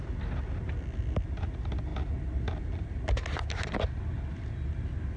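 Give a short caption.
Irregular clicks and knocks from a phone being handled and swung about, over a steady low rumble.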